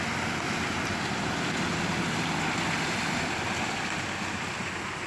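A Mitsubishi SUV driving slowly through a flooded street, its engine and wheels in the water, under a steady hiss with wind buffeting the microphone. It eases off a little near the end as the vehicle passes.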